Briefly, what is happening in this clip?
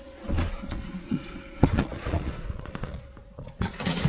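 Handling noise in a small wet bath: a few light knocks and clicks.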